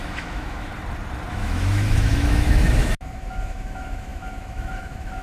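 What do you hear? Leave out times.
A JR West 287 series limited express electric train passing a level crossing, its wheels clattering on the rails. The traction motors whine in rising glides, and the crossing's warning bell sounds as a steady tone for part of the time.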